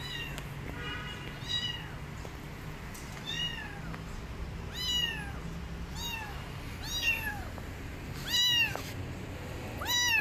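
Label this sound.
kitten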